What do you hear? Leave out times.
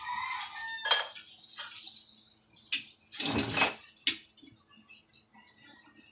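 Metal parts and tools clanking and rattling as they are handled.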